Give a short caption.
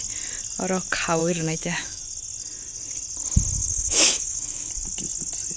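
Crickets trilling in a steady, continuous high-pitched chorus.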